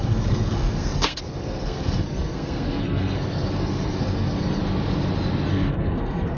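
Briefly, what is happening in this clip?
Steady low rumble of a car's engine and tyres heard from inside the cabin while driving.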